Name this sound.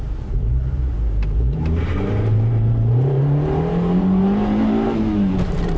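car engine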